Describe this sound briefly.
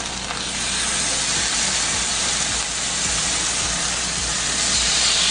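Chicken breasts sizzling in hot oil in a cast-iron skillet as they are turned over with tongs onto their raw sides.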